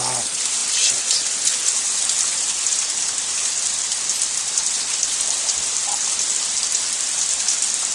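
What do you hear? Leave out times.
Torrential rain pelting onto flooded paving and brick steps: a dense, steady hiss of countless drops striking standing water and hard surfaces.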